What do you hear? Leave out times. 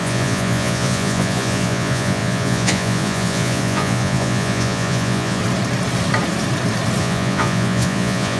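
Chopped onion sizzling steadily in hot oil in a nonstick frying pan while it is stirred with a wooden spatula, with a few sharp clicks of the spatula against the pan. A steady low hum runs underneath.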